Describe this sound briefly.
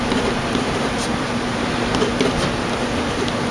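Uni-Ball Vision RT 0.6 mm rollerball pen writing on a sheet of paper.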